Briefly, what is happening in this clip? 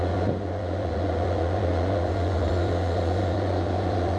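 Engine of a Vermeer mini track skid steer running steadily, a loud low drone.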